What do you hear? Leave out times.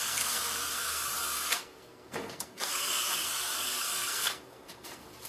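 Power drill backing out the four screws that hold an alternator case together.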